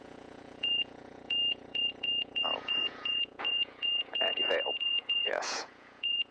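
Stall-warning beeps from the avionics of a Van's RV-12 in the landing flare: short high beeps come faster and faster until they run almost together, then slow and stop near the end. They warn of a high angle of attack near the stall. An engine hum sits under the first few beeps.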